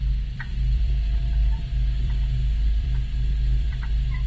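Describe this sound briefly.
Concrete pump truck running, a steady low rumble with light ticks and clicks scattered through.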